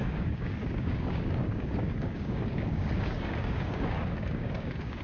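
Wind buffeting the camera microphone over the rumble of mountain bike tyres rolling fast on a loose gravel and stone trail, with scattered clicks and rattles from the bike over the rough ground.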